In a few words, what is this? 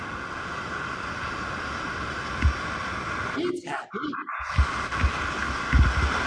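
rapids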